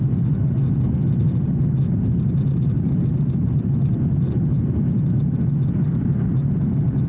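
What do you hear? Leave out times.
Steady cabin noise of a Boeing 737-800 in the climb after takeoff: the low, even rumble of its CFM56-7B engines and the rush of air over the fuselage, heard from a window seat by the wing.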